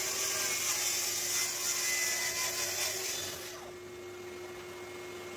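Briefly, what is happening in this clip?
Festool plunge-cut track saw cutting along its guide rail through 15 mm Baltic birch plywood, a steady high-pitched sawing noise.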